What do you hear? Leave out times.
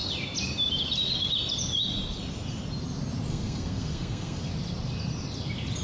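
Songbirds singing and chirping in a quick string of short high notes over a low, steady open-air hum.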